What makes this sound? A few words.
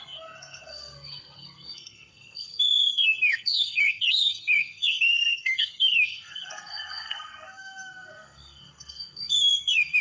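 magpie-robin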